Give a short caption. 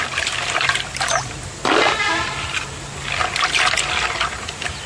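Water sloshing and splashing as hands rub and rinse small food pieces in a metal pot of water, with scattered sharp knocks as pieces are dropped into a plastic bowl.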